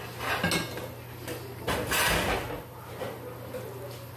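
Kitchen handling noise: two short scraping, clattering sounds, the louder about two seconds in, over a steady low hum.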